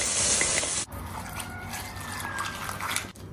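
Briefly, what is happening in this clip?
Ice in a plastic bag being broken up by striking it with a heavy brass object on a wooden board: a run of about a dozen sharp knocks, several in quick succession, mixed with handling noise of a glass jar.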